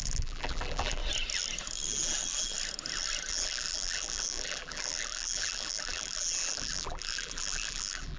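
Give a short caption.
Spinning reel being cranked to retrieve line, its gears whirring with a fine ratcheting tick, in several long spells with brief pauses between them.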